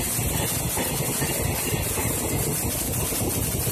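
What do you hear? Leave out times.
Stick-welding arc from a 1/8-inch 7018 electrode burning steadily on steel plate, a continuous crackling hiss.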